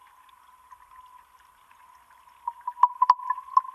Aukštumala raised bog, Lithuania, dystrophic lake
The Aukštumala raised bog. Hydrophone in the little lake.
Klaipėdos apskritis, Lietuva